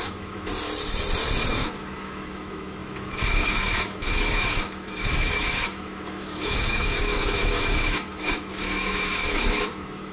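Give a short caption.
Wood lathe turning a bark-covered mastic tree wood blank.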